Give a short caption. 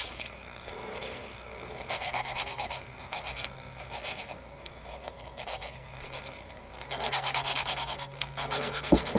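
Sanding stick rubbed back and forth on the edge of a small polystyrene kit part. It goes in bursts of quick strokes with short pauses between, cleaning a bump off the mating edge so the parts fit.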